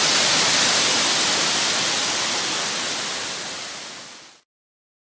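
Steady rushing roar of a tall waterfall pouring into its plunge pool, heard close up. It fades out about three and a half seconds in and gives way to silence.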